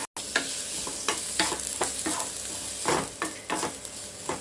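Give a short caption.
Chopped onions sizzling in hot oil in a metal kadai while a wooden spatula stirs them, with frequent irregular scrapes and knocks of the spatula against the pan. The onions are being sautéed until soft and light golden.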